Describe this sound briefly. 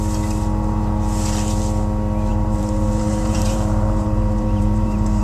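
A rake scraping through dry grass and dirt in repeated short, irregular strokes, over a steady mechanical hum that slowly grows louder.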